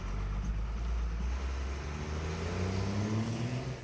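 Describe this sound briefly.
1995 Dodge Ram's 12-valve Cummins 5.9 L inline-six turbo diesel accelerating hard under load, heard from inside the cab.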